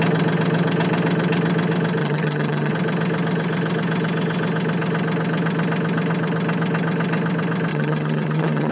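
Mahindra 1526 compact tractor's three-cylinder diesel engine idling steadily.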